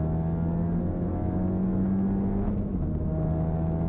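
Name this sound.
car exhaust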